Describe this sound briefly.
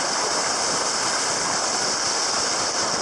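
Choppy sea water slapping and splashing against a sea kayak's hull, with wind buffeting the deck-mounted microphone.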